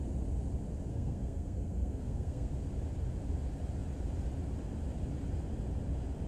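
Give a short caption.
Wind rumbling on the microphone over a steady rush of sea water, aboard a moving ferry.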